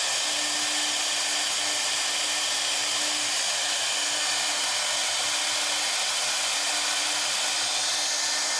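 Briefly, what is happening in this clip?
Two CNC router spindles running at speed while their V-bits engrave a board together: a steady whine with the hiss of cutting, unbroken throughout.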